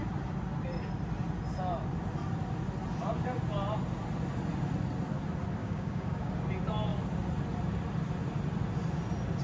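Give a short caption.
Steady low rumble of street traffic and vehicle engines.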